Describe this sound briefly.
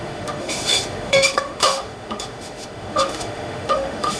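Metal spoon scraping and knocking against a stainless-steel saucepan while roasted peanuts and spices are scraped out into a bowl.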